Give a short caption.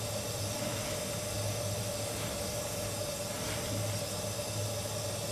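Tap water running steadily onto a soapy sponge in a foam-filled sink as the sponge is squeezed and rinsed, giving an even hiss with a few faint squelches.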